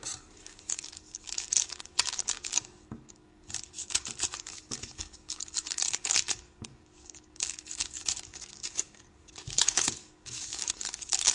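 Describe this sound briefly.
Foil wrappers of 2012-13 Panini Certified hockey card packs crinkling as they are handled and cut open with scissors, in irregular bursts of rustling.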